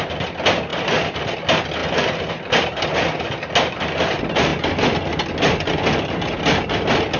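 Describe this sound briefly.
Mill's mechanical chili-pounding machine: a row of pestles stamping into wells of red pepper powder, a fast, continuous rhythm of knocks over a steady motor hum, like a train running.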